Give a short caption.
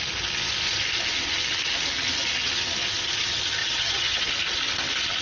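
Pork hock deep-frying in hot oil in a metal wok: a steady sizzle with crackling spatter.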